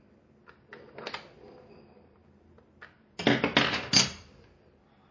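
Hand-tool and plastic handling noise: a few light clicks, then a short burst of sharp knocks and clatter about three and a half seconds in, as a screwdriver and a hand blender's plastic motor housing are handled and set against the workbench.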